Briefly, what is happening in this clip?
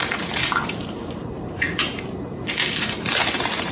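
Light, irregular clicking and crinkling of diamond painting resin drills being handled in their small plastic bag, in clusters with a quieter stretch between.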